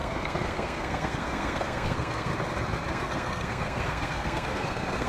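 Steady rush of water pouring out of a fish pond, an even noise that holds without a break.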